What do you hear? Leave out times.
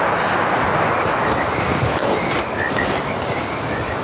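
Steel digging fork worked into loose garden soil, stepped down and rocked forward and back: a low, steady crunching and scraping of soil. A few brief sharp sounds stand out.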